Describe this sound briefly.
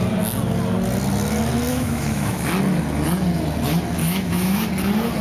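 Banger racing car engines running on the oval, loud and continuous. Their pitch rises and falls again and again as the cars rev and pass.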